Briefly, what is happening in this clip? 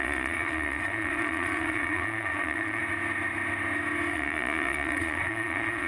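Heavy tractor engine running steadily under load while towing a loaded pull-type dirt scraper, a continuous low drone with no breaks.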